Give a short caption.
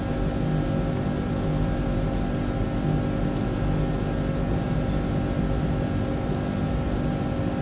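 A steady machine hum: several constant tones over a low rumble and an even hiss, unchanging throughout.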